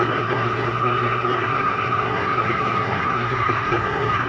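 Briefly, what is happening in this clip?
A 640 tractor's diesel engine running steadily at about 1800 rpm while it drives a rotavator tilling the soil, with a steady mechanical whine over the engine note.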